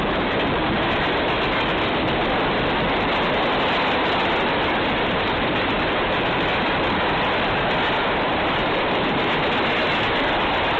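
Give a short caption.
Freight train's hopper cars rolling past close by: a very loud, steady rush of steel wheels on rail.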